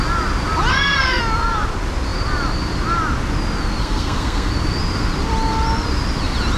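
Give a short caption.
Stray cats in a fight standoff.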